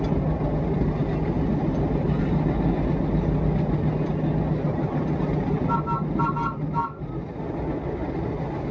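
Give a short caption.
NYC subway train running: a steady rumble with a low hum.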